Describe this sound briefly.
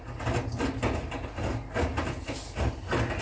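Front-loading washing machine tumbling a wet load of towels and bedding, water sloshing and splashing against the door glass in irregular surges over a steady low motor hum.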